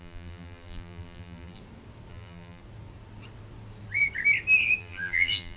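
A bird chirping: a couple of faint short chirps, then a quick run of bright warbling notes about four seconds in that lasts a second and a half, over a low steady hum.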